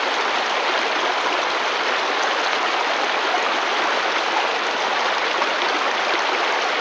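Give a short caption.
Glacial meltwater mountain stream running with a steady, unchanging rush of water.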